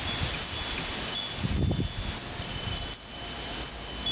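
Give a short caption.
Chimes ringing irregularly: many short, high, clear tones at scattered pitches overlapping one another over a steady hiss.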